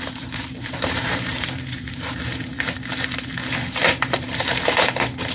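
Packaging being handled, crinkling and rustling, with sharper crackles about four and five seconds in and again near the end.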